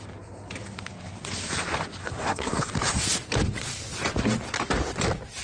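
Rear seat cushion of a 2019 Honda Ridgeline being flipped up: a run of clicks and knocks from the seat's latch and hinge, the loudest a little past halfway, with rustling of the seat being handled.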